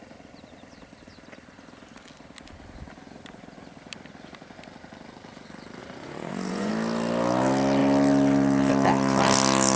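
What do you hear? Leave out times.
RC model airplane's engine opening up for takeoff.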